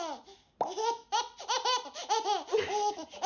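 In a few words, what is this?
baby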